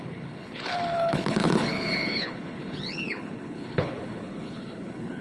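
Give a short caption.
Aerial fireworks bursting in a series of sharp bangs, some in quick pairs, with a few shrill whistles rising and falling in pitch between them.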